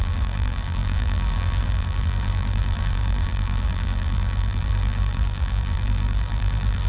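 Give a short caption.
Bellanca Decathlon's 150-horsepower Lycoming engine and propeller running at low taxi power, heard from outside the cabin.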